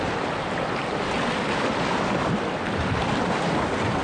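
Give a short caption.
Whitewater rapid rushing around a kayak, a steady rush of fast water with irregular splashes at the bow.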